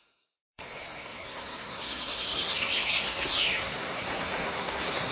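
Steady running-water noise with birds chirping over it, starting abruptly about half a second in; a quick run of chirps and a falling whistle come in the middle.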